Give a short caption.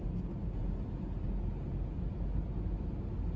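Car engine and road rumble heard from inside the cabin while driving.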